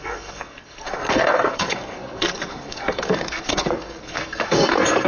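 A man shouting angrily to have a door opened, with loud bangs and crashes. It cuts off suddenly near the end.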